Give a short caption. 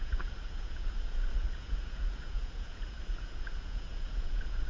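Wind rumbling steadily on the microphone over small waves lapping against a plastic kayak's hull, with a few faint light knocks.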